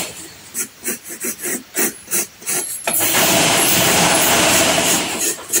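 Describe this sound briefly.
Pencil shading on drawing paper: many short, quick scratching strokes.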